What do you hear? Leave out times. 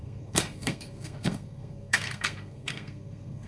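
Plastic snack bag crinkling as pretzels are picked out of it, with light clicks and taps as a couple of pretzels are dropped into a lunch box.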